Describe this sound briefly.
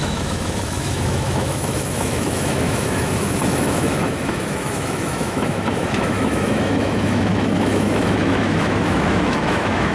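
Class 31 diesel locomotive hauling passenger coaches approaches and passes close by.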